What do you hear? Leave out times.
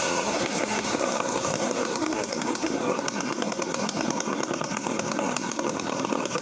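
Vintage Danarm large-displacement two-stroke chainsaw running just after starting.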